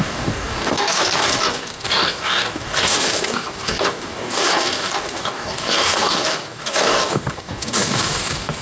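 Leafy bush branches rustling and crackling in repeated loud surges as they are pulled and dragged through grass, starting about half a second in.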